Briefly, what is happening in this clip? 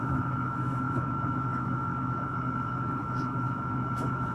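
Steady hum of an electric stand fan running, with a thin high whine over it and a few faint ticks.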